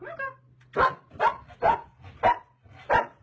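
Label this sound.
dog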